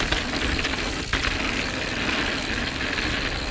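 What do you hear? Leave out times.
Mountain bike being ridden fast along a rough dirt trail: a constant rush of wind and tyre noise on the camera microphone, with frequent knocks and rattles from the bike over bumps.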